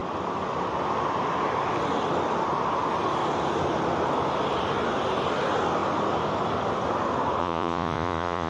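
Street traffic passing close by: a steady rush of car and motor-scooter tyres and engines on the road, swelling slightly about a second in.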